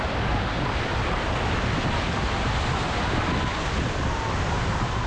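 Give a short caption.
Whitewater rapid rushing around an inflatable raft, a steady loud roar of churning river water, with wind rumbling on the microphone.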